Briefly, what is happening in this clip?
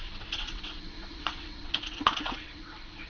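Plastic ball-in-track cat toy rattling and clattering as a cat bats the ball around the circular track with its paws: irregular clicks and rolling rattles in bursts, with short lulls between.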